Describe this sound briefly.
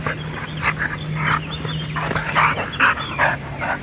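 A boxer and a young pitbull play-fighting.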